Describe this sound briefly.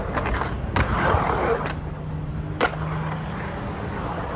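Skateboard wheels rolling and carving on a concrete bowl, with several sharp clacks of the board.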